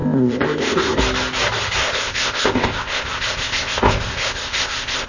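Hand-sanding dried wood filler flush on a hollow-core door with a 220-grit sanding block: quick back-and-forth rubbing strokes, several a second.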